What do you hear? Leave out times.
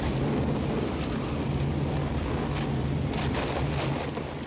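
Soundtrack thunderstorm.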